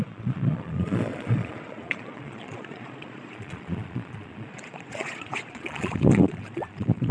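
Shallow waves washing over rocks, with wind gusting on the microphone; the gusts come loudest near the end.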